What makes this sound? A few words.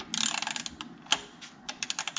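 ratchet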